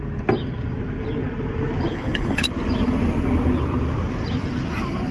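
City street traffic: a steady hum of passing cars, with two sharp clicks about half a second and two and a half seconds in.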